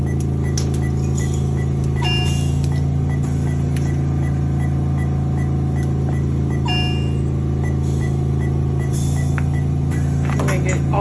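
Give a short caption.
Steady low machine hum with a faint quick series of high beeps, and occasional short plastic clicks and rustles as a drip set is fitted to an IV fluid bag and its line primed.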